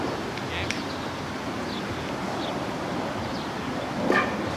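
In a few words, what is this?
wiffle ball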